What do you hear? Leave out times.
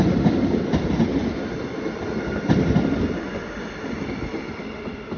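Queensland Rail train running on the track: a rumble of wheels and running gear under a steady whine.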